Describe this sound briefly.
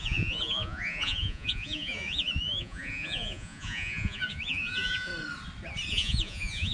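Helmeted guineafowl calling.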